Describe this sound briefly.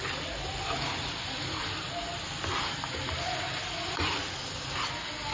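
Carrot halwa sizzling in a pan as it is stirred, a steady frying hiss with a few sharp clicks of the spoon against the pan.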